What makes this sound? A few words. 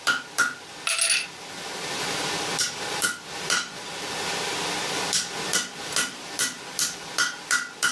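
hammer on anvil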